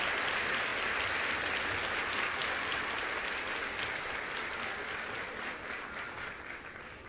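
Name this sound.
applause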